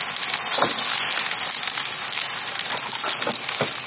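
Campfire of burning wood crackling, with frequent irregular sharp pops and snaps.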